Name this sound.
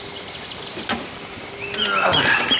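water splashing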